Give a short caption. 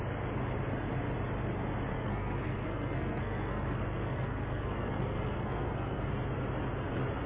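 A ship's engine running steadily with a loud low drone, mixed with a constant rushing noise, heard from the deck of the vessel under way.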